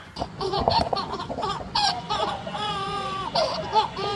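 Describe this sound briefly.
Babies laughing: a steady string of short, high-pitched laughs and giggles.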